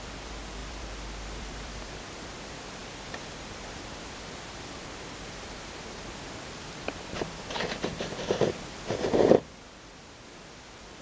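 Steady hiss from a camera's microphone left recording. About six and a half seconds in, a run of clicks, scrapes and rustles builds for two or three seconds, loudest just before it cuts off suddenly: handling noise from the camera being shifted to a new angle.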